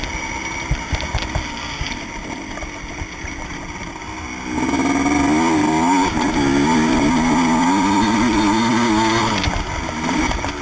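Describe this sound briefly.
Vintage motocross motorcycle's engine racing over a dirt track, its revs climbing and dropping again and again through the gears.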